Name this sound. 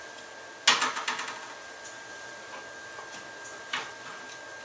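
clicks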